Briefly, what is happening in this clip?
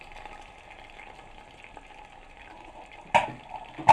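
Pot of soup steadily simmering and hissing on the fire.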